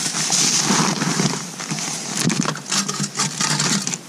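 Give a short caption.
Plastic bags crinkling and rustling as they are handled, with a couple of sharp knocks.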